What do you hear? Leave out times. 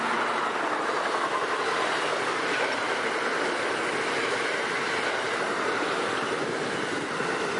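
Amtrak passenger train's cars rushing past at speed on electrified track, wheels running on the rails.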